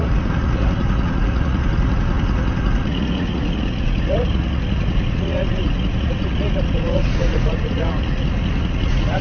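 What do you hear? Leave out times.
Bucket truck's engine running steadily while its boom holds the bucket aloft.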